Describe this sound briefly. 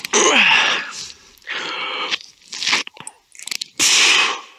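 A man breathing hard while doing pull-ups.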